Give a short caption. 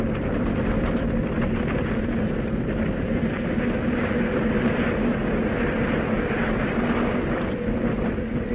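Wind and water noise aboard a sailboat under way at sea, with wind buffeting the microphone, over a steady low mechanical hum.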